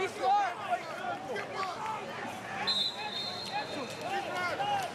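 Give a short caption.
Overlapping voices and chatter of people in a large arena hall, none of it clear words.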